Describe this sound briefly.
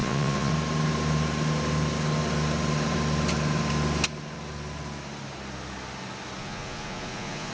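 Light airplane's engine and propeller droning steadily in the cabin, with an even pulsing beat and a faint high whine.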